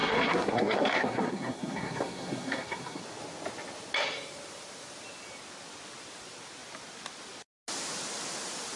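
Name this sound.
footsteps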